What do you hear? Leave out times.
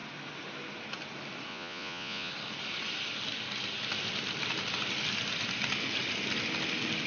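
N-scale model train running past close by: a hissing rattle of small wheels on the rails with the whirr of its motor, growing louder as it approaches.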